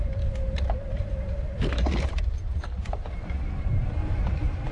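A motor running steadily with a low rumble and a faint whine. A brief loud knock comes about two seconds in.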